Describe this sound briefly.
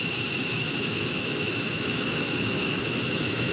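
Twin Pratt & Whitney F100 turbofans of F-15E Strike Eagles running at ground idle: a steady jet whine of high whistling tones over a low rumble.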